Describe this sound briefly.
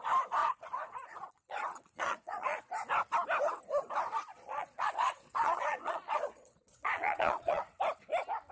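Dogs barking and yipping in quick, near-continuous volleys.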